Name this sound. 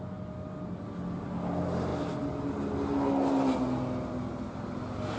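road traffic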